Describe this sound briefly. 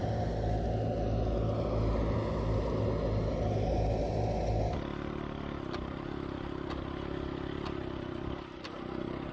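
Engine-driven wheat threshing machine running, a steady mechanical drone with clatter.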